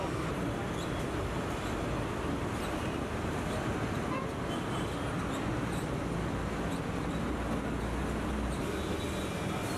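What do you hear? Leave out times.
Steady road traffic noise with indistinct voices.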